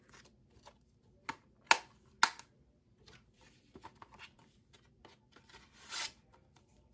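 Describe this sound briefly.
Handling of a plastic Blu-ray keep case, discs and paper insert.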